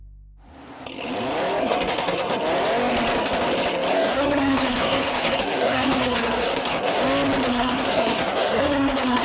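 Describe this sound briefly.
Audi RS3's five-cylinder engine and sports exhaust.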